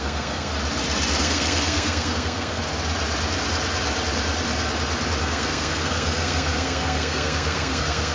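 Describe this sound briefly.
Diesel engines of a freight train's lead EMD locomotives running as the train approaches and passes.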